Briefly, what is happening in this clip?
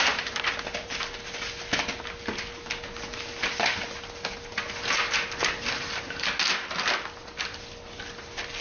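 Five-week-old pointer puppies scampering about on loose paper sheets over a hard floor: the scrabble and patter of small paws and claws with paper crinkling and rustling, in irregular flurries. A steady faint hum runs underneath.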